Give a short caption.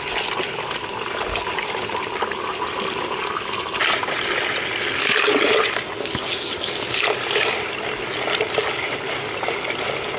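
Water from a garden hose running into a plastic bucket to fill a chick waterer.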